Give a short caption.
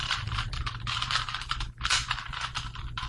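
Rubik's cube being twisted rapidly by hand: a continuous stream of dense plastic clicking and clacking as the layers turn.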